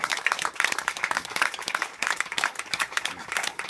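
A crowd applauding: many hands clapping densely and irregularly.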